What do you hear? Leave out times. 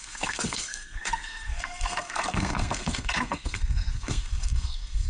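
Pickaxe striking stony ground.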